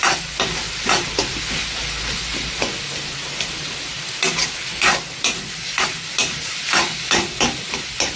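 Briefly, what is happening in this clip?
Metal spatula scraping and tapping against a metal kadai as egg bhurji is stirred, over a steady sizzle of the eggs frying; the eggs are being cooked down until dry.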